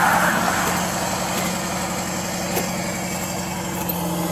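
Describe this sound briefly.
Rollback tow truck's engine running steadily, powering the hydraulics as the winch and slide-deck control levers are worked.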